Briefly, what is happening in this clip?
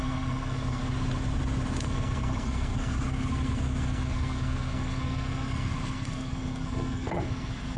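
A vehicle engine idling steadily, a constant low hum.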